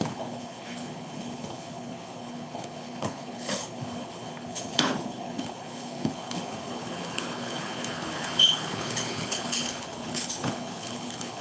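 Food-stall clatter: scattered knocks and clinks of dishes and utensils over a steady low hum, with one brighter ringing clink about eight and a half seconds in.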